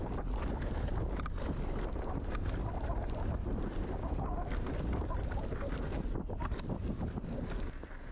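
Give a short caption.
Wind buffeting the microphone over the rumble and clatter of a bike rolling fast over a rough dirt trail, with many short rattles and knocks.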